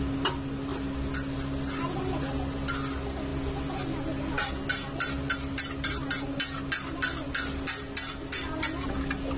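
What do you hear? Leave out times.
Flat metal spatula striking and scraping a large flat steel griddle as a vegetable mash is chopped and stirred, with frying sizzle throughout. A few single strikes come first.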